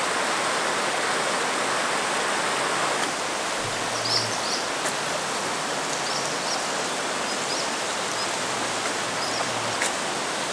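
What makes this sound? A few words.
stream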